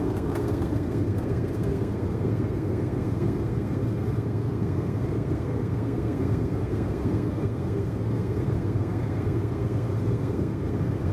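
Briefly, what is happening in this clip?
Embraer E190's GE CF34 turbofans heard from inside the cabin during the takeoff roll.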